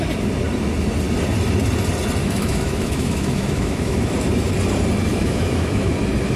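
Freight train of semi-trailers on low-floor intermodal wagons rolling past close by: a steady rumble of wagon wheels on the rails.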